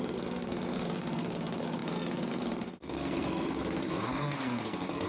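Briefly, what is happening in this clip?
Small two-stroke engine from a Homelite ST-275 string trimmer, mounted in an RC boat and run out of the water with the propeller spinning.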